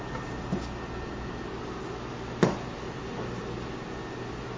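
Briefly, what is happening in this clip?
Raw pork pieces being set into a stainless steel pan.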